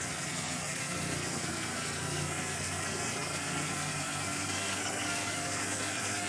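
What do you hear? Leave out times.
Kia Rio engine running under the open hood with a steady whine.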